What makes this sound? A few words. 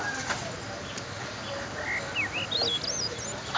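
chicken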